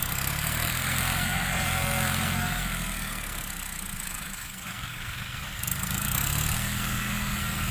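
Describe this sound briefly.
John Deere 5045 tractor's diesel engine running steadily while it pushes soil with a rear blade, its note swelling and fading in three stretches as the tractor works back and forth.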